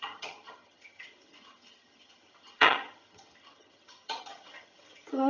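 Plastic bottles and caps being set down and handled on a bathroom counter: a few light clicks and knocks, with one louder knock about two and a half seconds in, as the spray-bottle top is put back on.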